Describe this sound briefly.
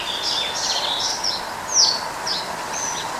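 Birds calling continuously, a dense run of short, high-pitched notes that sweep downward, over a faint steady background hum.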